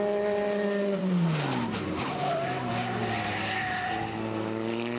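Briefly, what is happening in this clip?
Historic single-seater racing car engine running at high revs.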